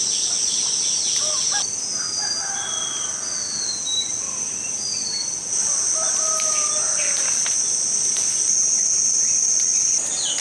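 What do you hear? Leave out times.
Rural ambience: insects trilling steadily at a high pitch, small birds chirping here and there, and a rooster crowing in the later part.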